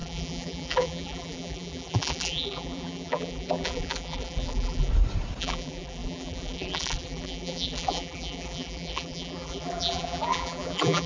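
Screwdriver working screws out of an old television's plastic cabinet to free its speaker: scattered light clicks and small knocks of metal on screws and plastic. The loudest is a sharp knock about ten and a half seconds in.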